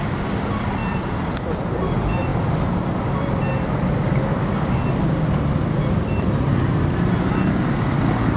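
Steady low rumble of a motor vehicle engine running, with street traffic noise and faint voices of people around.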